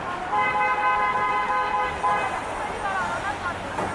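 A car horn honks in one long, steady blast lasting about two seconds, starting about half a second in, over street traffic.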